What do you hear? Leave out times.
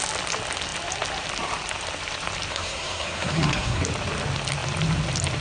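Masala-coated fish pieces deep-frying in hot oil: a steady sizzle full of small crackles and pops.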